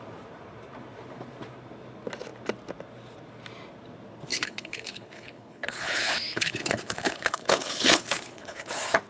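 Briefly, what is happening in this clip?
Plastic shrink-wrap crinkling as it is pulled off trading card packaging, with knocks of cardboard boxes being handled.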